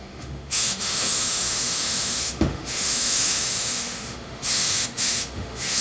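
Hose-fed steam iron shooting steam onto a suit jacket as it is pressed: two long hissing blasts of about a second and a half each, then three short puffs, with a sharp click between the first two blasts.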